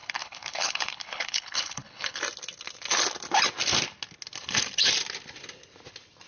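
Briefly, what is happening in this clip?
Clear plastic packaging crinkling and rustling as a rolled diamond-painting canvas is handled in its bag, in irregular bursts.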